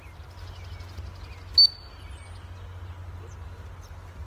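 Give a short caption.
Dog-training whistle giving two short, sharp single blasts, the sit command in heel work.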